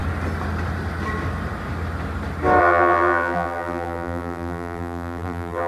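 Long Island Rail Road diesel train pulling away with a steady low engine rumble. Its locomotive horn sounds a chord twice: a blast of about a second roughly two and a half seconds in, and a second blast starting near the end.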